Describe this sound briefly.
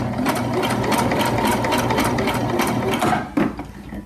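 Husqvarna sewing machine stitching slowly through coiled cotton clothesline rope.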